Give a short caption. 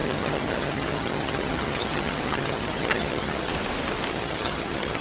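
Steady rain falling.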